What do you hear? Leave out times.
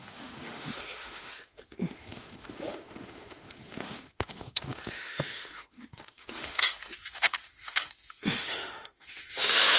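Close rustling and handling of a dew-wet mosquito net and quilt.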